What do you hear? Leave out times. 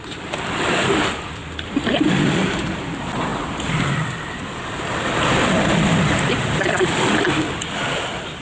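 Close-up chewing of a mouthful of uncooked rice grains: crunching in several loud spells.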